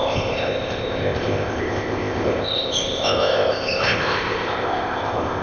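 Athletic shoes squeaking on an indoor sports floor amid handballs being bounced and caught, echoing in a large sports hall.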